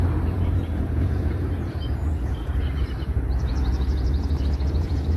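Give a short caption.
Outdoor marsh ambience.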